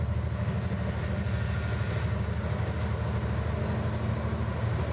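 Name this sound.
diesel locomotive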